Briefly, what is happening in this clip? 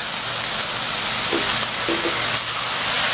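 Chopped vegetables sizzling in hot oil in a kadai as chopped tomatoes go in and are stirred with a metal spoon: a steady hiss that grows slightly louder.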